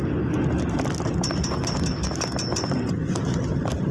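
Engine and road noise of a passenger jeepney, heard from inside its crowded rear cab: a steady low rumble with scattered rattles and knocks. A thin, high, pulsing tone runs for about a second and a half in the middle.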